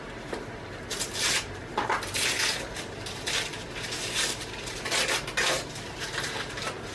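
Gift wrapping being torn and handled by hand: paper crinkling and rustling in short, irregular rustles as a small present is unwrapped.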